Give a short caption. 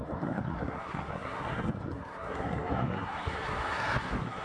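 Wind buffeting the microphone and road noise from a bicycle ride along a street, with traffic passing on the road alongside.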